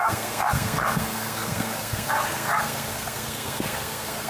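A dog barking in short runs of two or three barks, a few tenths of a second apart, over a low steady hum.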